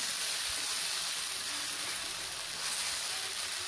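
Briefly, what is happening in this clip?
Blended tomato sizzling as it fries in hot oil and onion-garlic masala in a pan, stirred with a wooden spoon. The hiss is steady and swells briefly a few times as the mixture is turned.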